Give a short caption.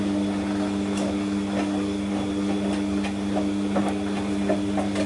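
Front-loading washing machine running its wash cycle: the drum motor hums steadily while the laundry tumbles with irregular clicks and knocks. The hum comes in suddenly as the drum starts turning.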